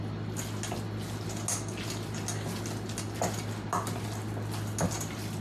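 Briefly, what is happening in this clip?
Metal spoon clinking and scraping against a stainless steel mixing bowl while chicken salad is stirred.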